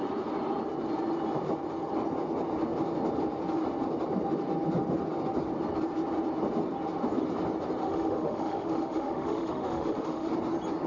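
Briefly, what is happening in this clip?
Kotoden 3000 class car No. 300 running at speed, heard from inside the car. Its nose-suspended traction motors give a steady whine over the running noise, and the wheels click over rail joints.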